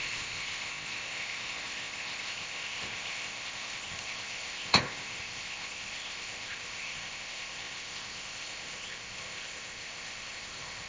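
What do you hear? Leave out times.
Beef slices sizzling steadily in a hot stainless steel skillet.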